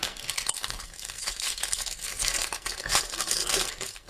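Foil wrapper of a Bowman Draft Jumbo baseball card pack crinkling and tearing as it is opened by hand, an irregular quiet crackle.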